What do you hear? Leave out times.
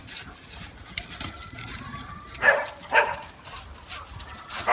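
A dog barking during play.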